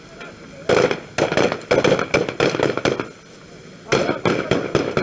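Rifle fire: a rapid string of sharp shots begins about half a second in and lasts a couple of seconds, several shots a second, with the first the loudest. A second string of shots starts near the end after a short pause.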